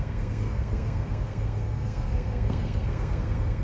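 Steady low hum of background noise, with a few faint ticks.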